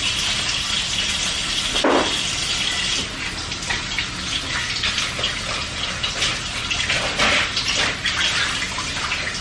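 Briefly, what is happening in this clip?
Water running from a tap, with scattered knocks and clatters.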